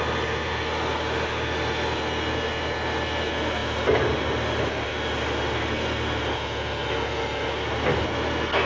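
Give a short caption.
Truck engine running steadily to power the hydraulics of a truck-mounted knuckle-boom crane with a block clamp, a continuous drone with a steady hum. A few short knocks from the crane come through.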